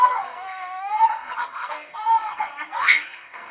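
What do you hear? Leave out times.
A seven-month-old baby laughing in a string of high-pitched, pulsing giggles.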